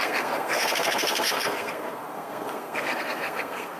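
Eurasian magpie chattering: a harsh, rapid rattle of about a dozen notes in under a second, the loudest call about a second in, with shorter, fainter chatters at the start and about three seconds in.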